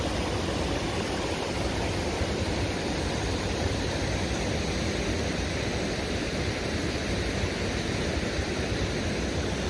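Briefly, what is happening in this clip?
Water rushing steadily over a dam spillway and through rocky rapids.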